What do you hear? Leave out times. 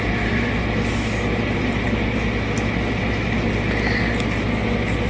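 A steady low hum with a noisy background and a few faint ticks.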